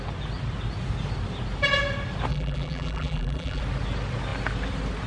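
A single short goose-like honk about two seconds in, over a steady low rumble.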